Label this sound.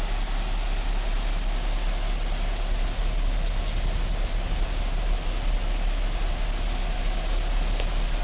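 wind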